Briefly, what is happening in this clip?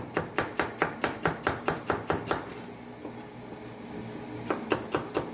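A kitchen knife slicing onions on a wooden cutting board.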